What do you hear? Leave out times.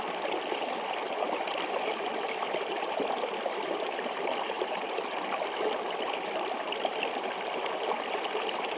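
Small stream running steadily, water rippling and pouring over a low icy ledge, an even rushing wash that does not let up.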